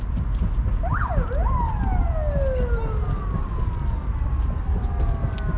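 A distant siren gives a quick rising-and-falling yelp about half a second in, then winds down in one long falling wail. A steady low rumble of wind on the microphone runs underneath.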